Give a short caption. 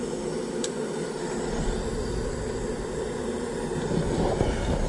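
Burner of a small homemade forge running with a steady rushing noise while it heats a steel tine.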